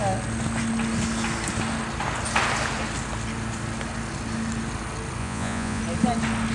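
Hoofbeats of a ridden horse moving over a dirt arena, with a steady low hum running underneath.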